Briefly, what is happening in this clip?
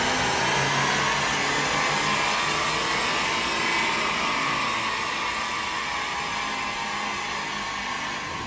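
Seat Ibiza 1.9 TDI PD130 diesel engine pulling hard on a rolling road dyno during a power run, with the car's drive wheels spinning the rollers.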